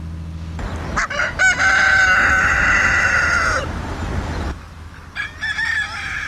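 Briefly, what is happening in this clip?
A rooster crowing.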